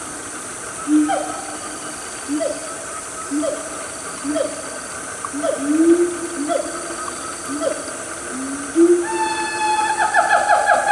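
Siamangs calling: repeated low whooping notes about once a second, each with a short falling bark above it. About nine and a half seconds in, this builds into a fast, loud run of rising notes, several a second.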